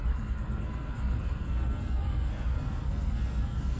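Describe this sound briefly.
Car driving, heard from inside the cabin.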